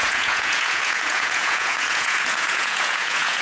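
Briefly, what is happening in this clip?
Crowd of spectators applauding steadily, many hands clapping at once.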